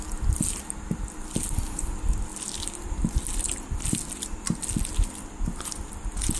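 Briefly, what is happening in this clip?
Close-up wet eating sounds of rice and fish curry eaten by hand from a steel plate.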